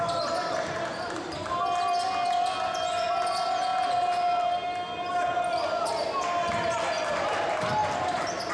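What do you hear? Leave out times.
Basketball being dribbled and bounced on a hardwood court during live play, echoing in a large sports hall, with voices calling and shouting over it.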